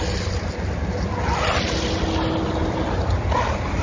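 Wind buffeting the microphone, with a faint steady whine and brief rushes of tyre noise from an electric RC monster truck driving across a concrete skatepark bowl.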